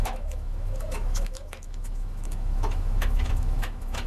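Close handling noise of wires and a small rectifier circuit being twisted and fitted into an electric door latch: a scatter of light clicks and rustles over a steady low hum. Doves coo faintly in the first second or so.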